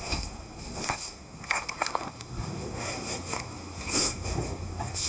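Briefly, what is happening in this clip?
Handling noise from a handheld phone: faint rustling and a few scattered clicks over quiet room tone.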